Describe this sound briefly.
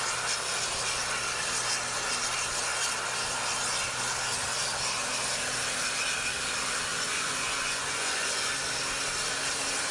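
Diesel tour bus engine pulling uphill under load, heard from close behind, mixed with a steady rushing noise.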